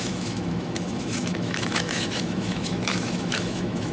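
Bubble-wrap mailer and a paper note crinkling and rustling as they are handled and the note is pulled out and unfolded, a string of irregular crackles.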